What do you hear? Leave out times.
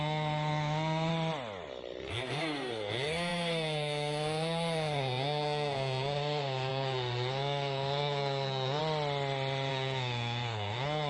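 Chainsaw cutting through a firewood pole, its pitch rising and falling as it loads up in the cut and revs back.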